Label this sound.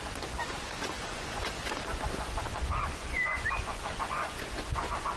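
geese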